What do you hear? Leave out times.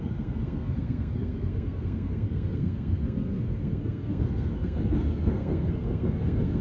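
Bombardier R142 subway car running on the track, heard from inside the car: a steady low rumble of wheels on rail with a light clickety-clack.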